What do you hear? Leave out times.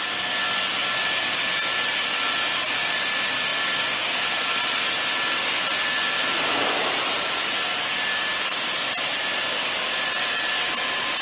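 HDPE pipe extrusion line running: a steady hissing machine noise with a constant high whine.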